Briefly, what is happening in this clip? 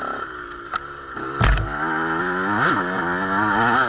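Off-road dirt bike engine revving up and falling back again and again as it is ridden hard over rough ground, with several sharp knocks from the bike hitting bumps.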